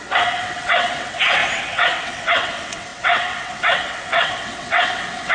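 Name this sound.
dog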